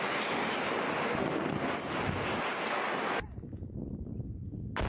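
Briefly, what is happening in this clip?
Demolition of concrete power-plant smokestacks by explosive charges: a rumbling roar as a chimney topples.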